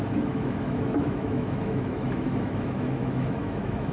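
A bowl of blended ingredients being emptied into an enamelled stew pot on the stove, with one sharp knock against the pot about a second in, over a steady low kitchen hum.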